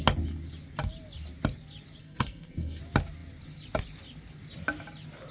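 Steady, repeated blows of a hand tool striking wood, about one every two-thirds of a second, spacing out slightly toward the end.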